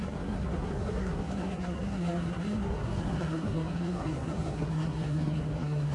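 Kawasaki Z900's inline-four engine running under way, its note falling slowly and steadily as the revs drop, over a steady rush of wind and road noise.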